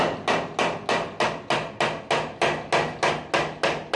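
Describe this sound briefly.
A hammer or mallet tapping a large floor tile during tile laying.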